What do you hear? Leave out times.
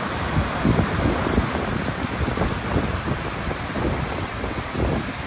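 Fast mountain river rushing over rocks: a steady, dense hiss of white water, with a low rumble that swells and fades unevenly.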